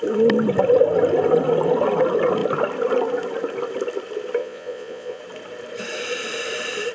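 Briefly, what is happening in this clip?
A scuba diver breathing through a regulator underwater.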